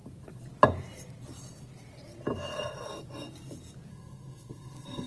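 Plaster model skull knocking and scraping on a hard benchtop as it is handled and turned over: two sharp knocks, the second about half a second in, then a stretch of scraping and rubbing, and a shorter scrape near the end.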